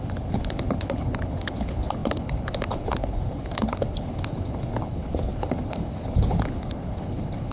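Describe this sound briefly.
Light rain: scattered raindrops ticking irregularly, a few sharper ticks among them, over a low rumble of wind and camera handling.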